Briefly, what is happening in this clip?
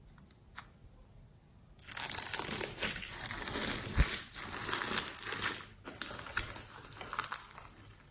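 Hands squeezing and stretching fluffy slime loaded with beads, sequins and glitter in a glass dish: a dense run of small clicks, pops and squishes.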